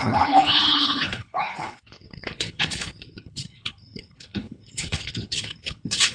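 A sheep bleats once at the start, a single wavering call of under two seconds. Scattered light clicks and knocks follow.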